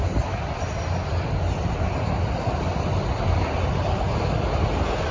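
Empty autorack freight cars rolling past, a steady, loud rumble of steel wheels on the rails.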